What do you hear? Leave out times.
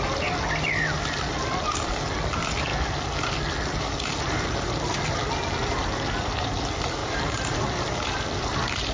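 Chicken karahi frying in an open karahi after its liquid has cooked off, the bhunai stage: a steady low sizzle with scattered crackles and pops.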